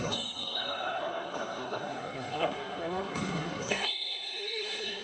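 Sounds of an indoor basketball game in an echoing hall: a ball bouncing, shoes squeaking and players calling out. About three-quarters of the way through, a loud held horn-like tone sounds as play stops.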